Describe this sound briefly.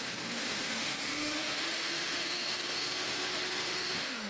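Vevor portable table saw running at full speed while its blade cuts through a board of hard yellow pine without slowing.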